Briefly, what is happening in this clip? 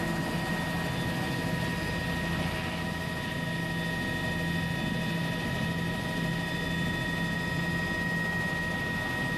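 Helicopter running at flight power, heard from aboard, as it lifts off and climbs: a steady high whine over a deep drone.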